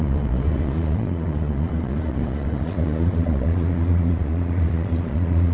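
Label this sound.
siren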